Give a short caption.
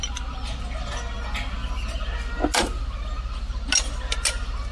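Steel hand tools clinking against each other and against a metal toolbox as wrenches, a socket and a ratchet handle are picked out and handled: scattered sharp clicks.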